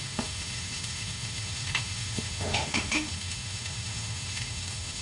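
Tomatoes, lemongrass, chili, ginger and batuan sautéing in oil in a metal wok: a steady sizzle, with a spatula knocking and scraping against the pan a few times.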